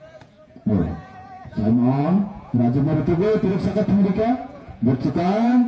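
A man's loud voice calling out in long, drawn-out phrases, from about a second in, over a murmuring outdoor crowd.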